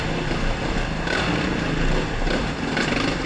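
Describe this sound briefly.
Yamaha WR450SM's single-cylinder four-stroke engine running at low, steady revs while riding over a rough, rocky dirt path, with knocks and rattles from the bumps.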